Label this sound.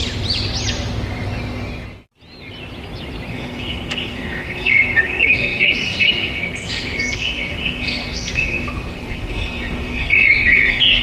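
birds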